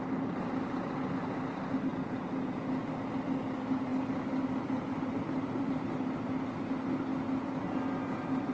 Hess. Landtag, Wiesbaden
Vor dem Eingang